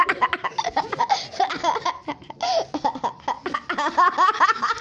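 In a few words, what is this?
laughter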